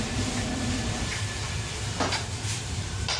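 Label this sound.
wok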